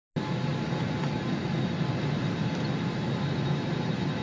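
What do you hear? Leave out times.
Steady cabin noise inside an Airbus A321neoLR airliner: an even rushing hum of air and machinery with a few faint steady whine tones.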